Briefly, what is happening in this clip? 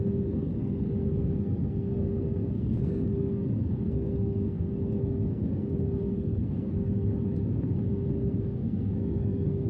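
Airbus A320 cabin noise heard from a window seat over the wing: a steady rumble of engines and airflow.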